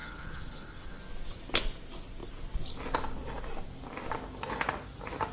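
A wooden board on a string being worked back and forth in wet concrete under a stone step, to push the concrete into the gaps beneath it. There is a sharp knock about two seconds in, then a run of short, irregular scraping strokes.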